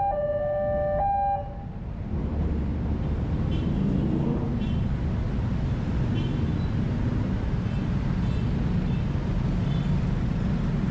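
Railway level-crossing warning siren sounding a two-tone high-low alternation, cutting off about one and a half seconds in as the crossing clears. Road traffic follows: engines of waiting buses and cars running and pulling away, with a few short faint toots.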